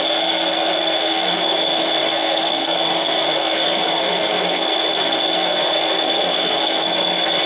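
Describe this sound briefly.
TRAK 1630 CNC lathe boring the inside of a spinning part with a turret-mounted boring bar: steady machining hum.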